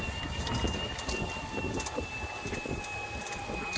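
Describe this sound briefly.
Wind buffeting the microphone.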